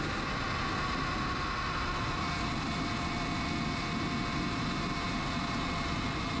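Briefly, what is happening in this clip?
Sur Ron Light Bee electric dirt bike under way.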